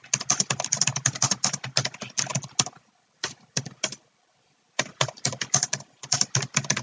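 Typing on a computer keyboard: two runs of rapid key clicks with a pause of about a second between them.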